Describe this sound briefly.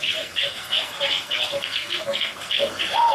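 Outdoor insect and bird ambience: a fast, high insect trill runs throughout over a lower steady pulsing.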